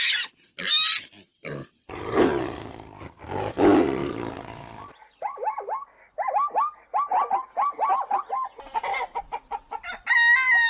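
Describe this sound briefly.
A string of different animal calls, one after another.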